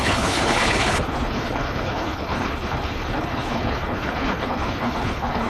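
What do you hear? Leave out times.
Tow-behind concrete mixer running steadily, its drum turning and churning wet concrete.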